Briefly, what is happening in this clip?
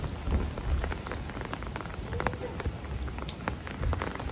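Rain falling steadily, with many small irregular drops spattering close by.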